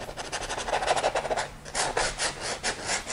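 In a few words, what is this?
painting strokes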